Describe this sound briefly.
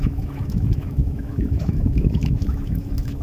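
Wind buffeting the microphone: a low, gusting rumble.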